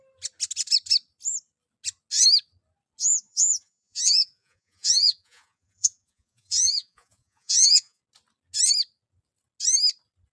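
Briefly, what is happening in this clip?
Male olive-backed sunbird calling.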